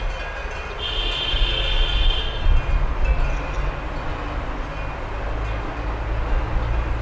shouzu, china, bells
spirit_bells, ringing, tower, china, shouzu